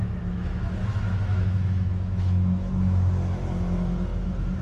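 Steady low rumble of a vehicle engine.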